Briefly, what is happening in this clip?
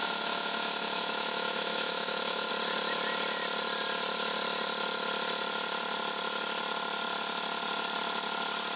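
Air compressor running steadily, feeding air through the spark plug port to hold the engine's valve up while the valve stem seal is changed.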